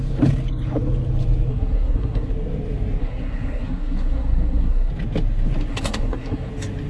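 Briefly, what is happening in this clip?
Steady low rumble of road and engine noise from a Dodge Charger 3.5 on the move.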